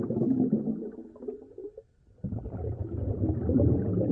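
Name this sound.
water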